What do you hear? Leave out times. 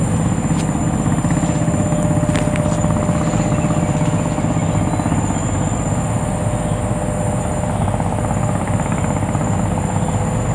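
Steady outdoor drone: a high, unbroken insect trill over a low, even rumble, with a few faint clicks.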